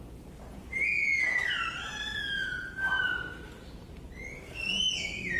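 A small child squealing: two long, high-pitched, siren-like screams. The first starts about a second in and slides down in pitch; the second starts past the middle, rising briefly and then falling.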